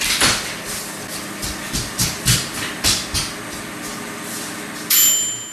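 A run of short knocks and clicks over a low steady hum. About five seconds in comes a sudden bright ring with a few clear high tones that fades within a second.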